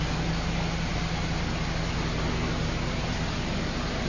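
Steady hum of running aquarium pumps and filtration, with a broad, even hiss of moving water and two low steady hum tones.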